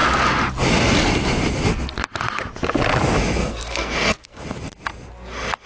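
Rustling and scraping of clothing and handling close to the microphone, with scattered clicks, as the rider climbs off the motorcycle. A steady low rumble underneath drops out abruptly near the end.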